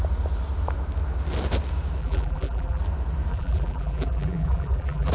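A steady low rumble, like a running vehicle or machine, with scattered light clicks and knocks.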